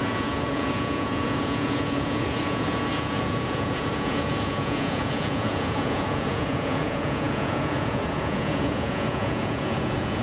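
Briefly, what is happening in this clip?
Four CFM56 turbofan engines of an Airbus A340-300 running steadily at low taxi thrust.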